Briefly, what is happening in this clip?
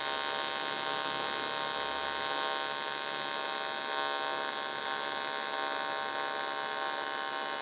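AC TIG welding arc on 1 mm aluminium sheet at about 70 A, buzzing steadily.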